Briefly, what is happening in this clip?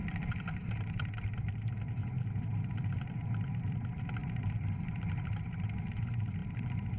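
Fat bike riding fast over snow, heard from a handlebar-mounted camera: a loud, steady low rumble of fat-tyre rolling noise and wind on the microphone, with a faint steady hum above it.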